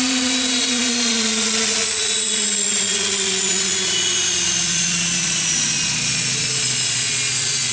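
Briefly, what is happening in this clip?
G&J 2UA014C washing-machine universal (brushed commutator) motor, freshly repaired, running unloaded with a steady high whine.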